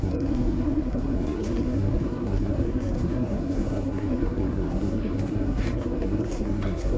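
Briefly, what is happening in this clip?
Berlin U-Bahn H97 train heard from inside the car while running: a steady rumble with a steady electric hum and scattered faint clicks.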